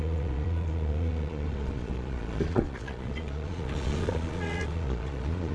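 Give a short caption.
Volvo EC210B LC hydraulic excavator's diesel engine running steadily under load as it digs and swings soil into a dump truck. A few sharp knocks from the bucket and arm stand out.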